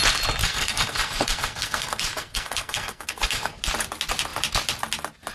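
Typewriter keys struck in a fast, continuous flurry of clicks on a red portable typewriter, stopping shortly before the end.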